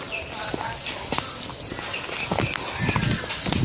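Footsteps on an unpaved dirt path: irregular scuffing steps with a few sharp clicks, heaviest near the end, over a steady high-pitched hiss.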